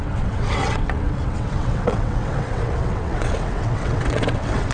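Skateboard wheels rolling over concrete with a steady low rumble and a few light clicks from the board, then a sharp crack of the board hitting the concrete near the end as the rider goes for a trick.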